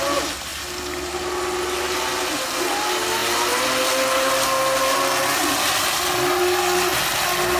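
Small remote-controlled boat's electric motor whining as the boat skims across the water toward the shore, with the hiss of its spray. Pitch and loudness rise and fall, peaking about four and a half seconds in and again near the end.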